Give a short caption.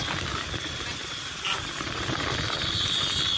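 Engine of a moving road vehicle running steadily, with wind and road noise on the microphone.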